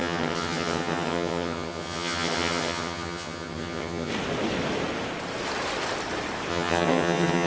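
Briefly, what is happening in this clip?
Ocean surf: waves breaking and washing in.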